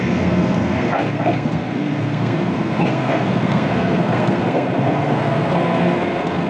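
A Moka Railway diesel railcar pulls into the platform and rolls past close by, its engine running and its wheels clattering on the rails.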